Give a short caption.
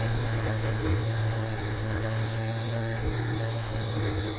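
Model aircraft motor and propeller heard from an onboard camera: a steady droning tone that dips and rises slightly with throttle.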